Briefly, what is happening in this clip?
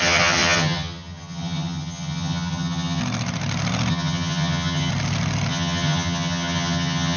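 A super modified four-wheel-drive pulling truck's engine running at full throttle.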